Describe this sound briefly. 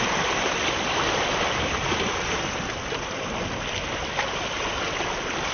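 Sea surf washing in, in uneven swells, with wind noise on the microphone.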